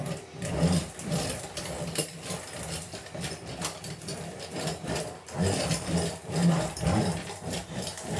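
Heavy steel-drum floor roller pushed back and forth over an uncoupling membrane bedded in fresh cement: an uneven rolling rumble with many small clicks, pressing the membrane down for a full bond.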